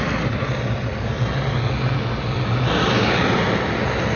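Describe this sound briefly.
Handheld butane torch, a torch head on a butane canister, blowing a steady hissing flame.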